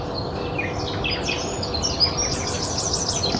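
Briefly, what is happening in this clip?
Several wild songbirds singing and calling in trees.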